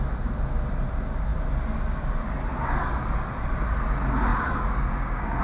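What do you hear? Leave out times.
Road and engine noise heard inside a moving car's cabin: a steady low rumble, with several brief swells of louder noise.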